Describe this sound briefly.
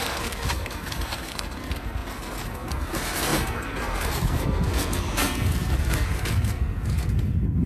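Plastic sack of wood chips rustling and crunching as it is carried and pushed into a car's front trunk, over a heavy low rumble.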